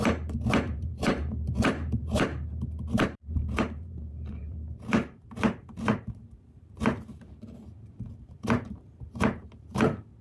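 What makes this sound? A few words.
knife chopping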